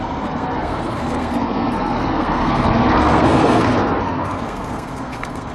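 A car driving past on the street, growing louder to a peak a little past the middle and then fading away.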